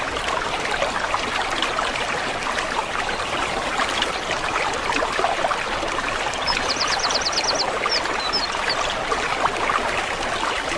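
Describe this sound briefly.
Brook flowing steadily, a continuous trickle and rush of water.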